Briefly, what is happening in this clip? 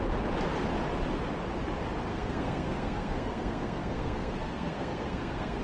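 Shallow beach surf washing in over the sand with wind buffeting the microphone, a steady rushing noise.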